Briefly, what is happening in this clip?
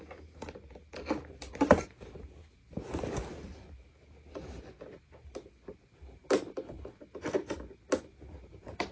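Irregular clicks, taps and knocks, with some rustling, from hands and a screwdriver working on a Sanitaire upright vacuum as its handle screws are started.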